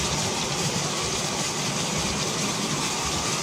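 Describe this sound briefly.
Miniature steam locomotive hauling a riding car, heard from aboard the train: a steady running noise of the engine and wheels on the rails, with a few sharp clicks.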